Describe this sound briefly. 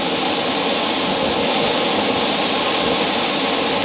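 Phantom Peacock Tail Fan fountain firework spraying sparks with a steady hiss.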